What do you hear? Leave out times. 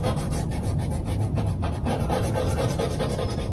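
Pencil eraser rubbing back and forth on drawing paper in quick, faint, repeated strokes, erasing light guide lines.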